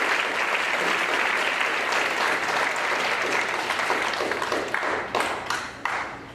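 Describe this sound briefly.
Concert audience applauding.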